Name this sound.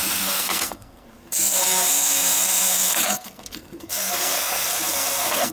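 drill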